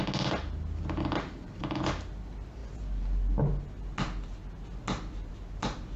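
Magic cards being handled on a table: a few soft rustles, then a series of sharp single clicks about a second apart, faint.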